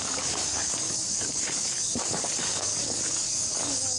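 Footsteps on dry, sandy earth, several uneven steps, over a steady high-pitched insect chorus.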